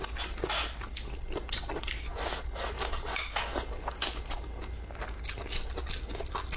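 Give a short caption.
Close-miked eating: a person biting and chewing braised pork and vegetables, a steady stream of short crunches and mouth clicks.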